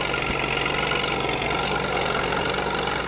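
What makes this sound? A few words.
tractor engine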